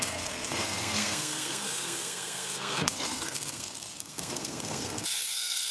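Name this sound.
metalworking tools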